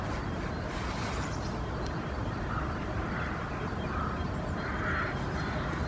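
Crow cawing repeatedly: a string of short, harsh calls, one every second or less, starting about two and a half seconds in, over steady low background noise.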